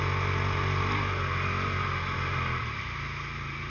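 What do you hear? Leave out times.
ATV engine running steadily under throttle as the quad pushes through a flooded mud pond.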